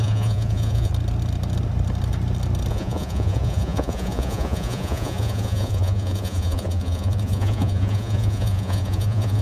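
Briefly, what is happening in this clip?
Small off-road vehicle's engine running steadily at low speed, with the machine rattling as it drives over rough ground.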